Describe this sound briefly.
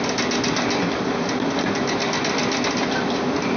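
A steady mechanical hum, with faint clicks and rustling from pet rats and a hand moving on bedding and a plastic hideout.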